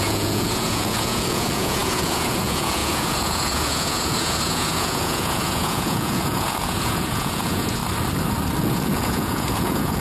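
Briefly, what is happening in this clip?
Rushing wind and road rumble on a handlebar-mounted action camera's microphone while a bicycle rides through city traffic.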